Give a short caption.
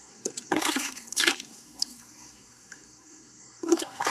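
Water being scooped from a plastic bucket with a small bowl and poured onto loose soil around seedlings: soft trickling and dribbling.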